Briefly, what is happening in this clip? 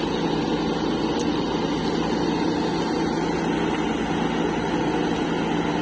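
Heavy diesel engines running steadily: a JCB 3DX backhoe loader working as it digs mud, right beside a Sonalika DI-50 tractor.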